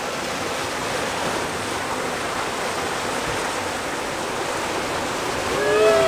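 Steady rush of water past the hull and wake of a sailing yacht running fast in strong wind under a double-reefed mainsail. About five and a half seconds in, a person gives one drawn-out whoop that rises and then falls in pitch.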